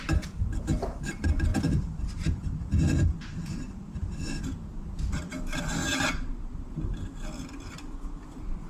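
Hands handling a 10-inch carbon-fibre FPV drone on a wooden tabletop: irregular rubbing and scraping of frame, straps and propeller, with a few brief knocks.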